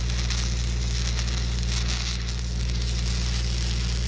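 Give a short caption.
Stick-welding arc on a 1/8-inch 6010 cellulose rod crackling steadily over a low steady hum, laying a fill pass into gaps in a steel joint.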